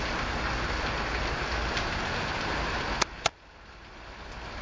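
Heavy rain pouring steadily onto a wet parking lot. About three seconds in come two sharp clicks in quick succession, after which the rain suddenly sounds much quieter and then slowly swells back.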